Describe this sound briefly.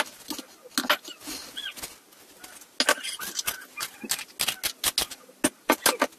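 A string of irregular clinks and knocks as a mesh sieve and a stainless steel mixing bowl are handled while icing sugar is sifted.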